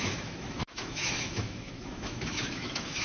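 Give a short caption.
CNC wire mesh resistance welding machine running through its weld cycles.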